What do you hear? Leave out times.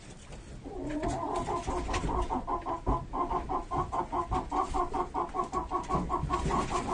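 Farmyard fowl calling off camera in two long runs of rapid, evenly pulsed notes.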